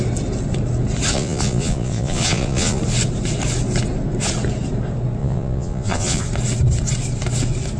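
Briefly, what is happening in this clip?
Stack of Pokémon trading cards being flipped through by hand, one card at a time: a string of short, soft papery flicks and slides at irregular intervals, over a steady low hum.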